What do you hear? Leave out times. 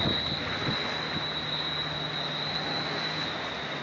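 Floodwater washing and sloshing as a pickup truck drives through it.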